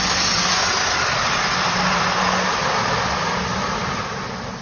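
OO-gauge model locomotives running on track, a Mainline Class 45 hauling coaches and a Class 08 shunter with tank wagons: a steady whirring hum of small electric motors and wheels on rail, with hiss, fading out near the end.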